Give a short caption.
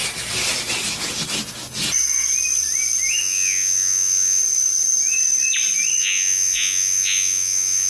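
Forest ambience.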